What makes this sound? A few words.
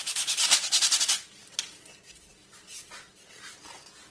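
sandpaper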